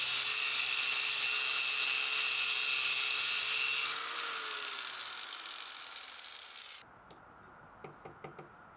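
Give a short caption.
Electric grinder with a thin abrasive cut-off wheel starting up with a steady whine.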